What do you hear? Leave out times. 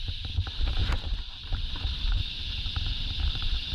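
Mountain bike riding over a dry, rocky dirt trail, recorded from a camera on the bike or rider: wind rumble on the microphone, tyres rolling over dirt and stones, and scattered rattles and clicks from the bike.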